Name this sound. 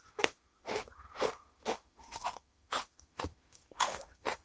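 chewing chips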